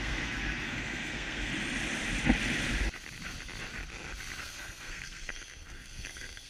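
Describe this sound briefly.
Wind rushing over a helmet camera's microphone during a speedriding flight, a steady loud rush.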